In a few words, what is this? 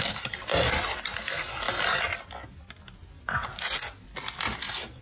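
plastic bag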